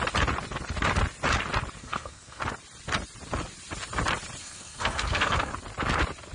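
Strong storm wind buffeting the phone's microphone in irregular, gusty blasts, several in quick succession and then easing.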